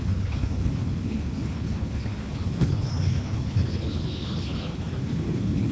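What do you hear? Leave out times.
Outdoor background ambience: a steady low rumble.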